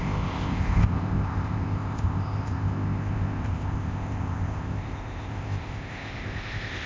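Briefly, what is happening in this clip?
Steady road traffic noise from a busy city street.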